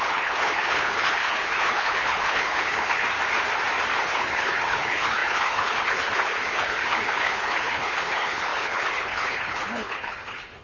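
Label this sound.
audience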